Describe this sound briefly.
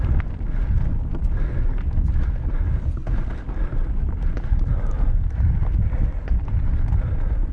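Mountain bike descending a gravel forest trail at speed: wind buffets the camera microphone in a loud low rush over the rumble of tyres on loose gravel, with scattered sharp clicks and rattles from stones and the bike.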